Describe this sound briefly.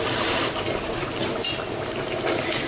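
A metal utensil stirring a thick flour-and-butter sauce with melting herb cheese in a stainless steel pot, making faint, irregular small clicks and scrapes against the pot while the sauce quietly bubbles.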